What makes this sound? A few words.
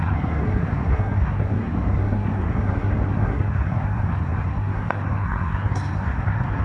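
ambient noise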